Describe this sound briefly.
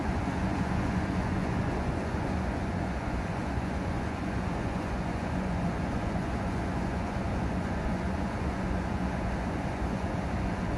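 Steady running of a vessel's engine, heard from on deck, mixed with wind and water noise.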